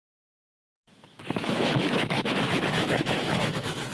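Fingertips rubbing and scratching a sheet of paper laid over an earphone cable: a dense crackly rustle with many small clicks, starting about a second in after silence.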